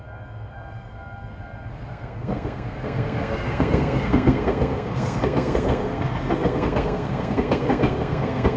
Xinxing Rd., 新竹縣新豐鄉 - the railway level road
In the railway level road, Traffic sound, Train traveling through
Zoom H2n MS+XY
Hsinchu County, Taiwan, 7 February 2017